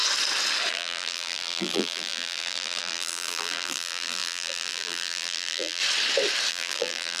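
Fresh rice noodles and marinade sizzling steadily in a hot frying pan, with a handful of short knocks as the utensil stirs them against the pan.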